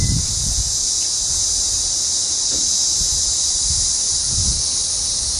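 A steady, high-pitched insect chorus, with an uneven low rumble underneath.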